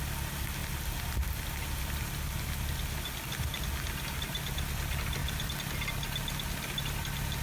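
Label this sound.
narrowboat engine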